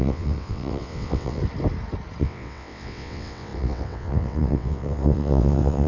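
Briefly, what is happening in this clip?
Wind buffeting the microphone outdoors.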